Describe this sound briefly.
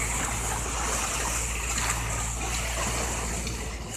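A big bag sliding over snow as a tractor tows it: a rushing hiss of fabric on snow over the steady low drone of the tractor's engine.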